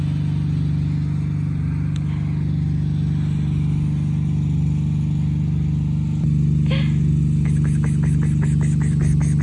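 An engine runs steadily with an even, low hum. In the last couple of seconds a series of quick ticks, about five a second, comes in over it.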